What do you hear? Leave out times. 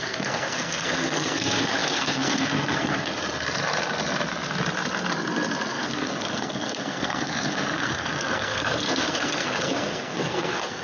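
Vintage Marx steam-type electric toy locomotive running on three-rail tinplate track: a steady small-motor whir with the wheels rattling on the metal rails.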